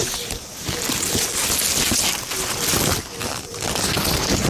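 Myoga leaves and stems rustling and crinkling as they are pushed aside and brush against the camera, in an irregular run of crackles and scrapes.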